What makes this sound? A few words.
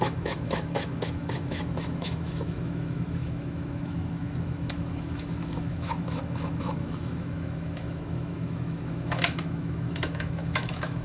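ink pad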